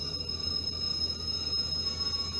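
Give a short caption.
Passenger train rumbling from inside the carriage as it slows into a station.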